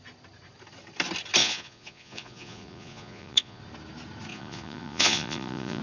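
Plastic dashboard trim bezel being handled and pressed into the dash, with a few knocks and clicks and a sharp snap about three and a half seconds in. A low hum grows louder in the last couple of seconds.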